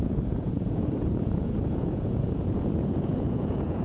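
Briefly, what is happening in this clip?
Steady rush of wind on the microphone of a moving motorcycle, with engine and road noise underneath, while the Harley-Davidson Pan America 1250 Special is ridden at speed.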